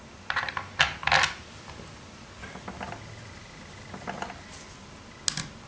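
Small hard clicks and light clatter of screws and small parts being handled and set into the shell of a Tippmann TiPX paintball pistol during reassembly: a cluster of sharp clicks in the first second and a half, then a few fainter single clicks.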